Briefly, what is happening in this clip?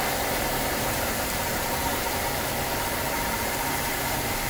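A steady mechanical drone, like a running engine or motor, with a low rumble and a few steady tones.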